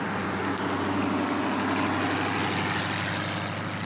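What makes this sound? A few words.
vehicle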